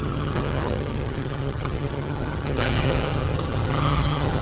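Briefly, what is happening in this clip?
Motor vehicle engine running with road and wind noise.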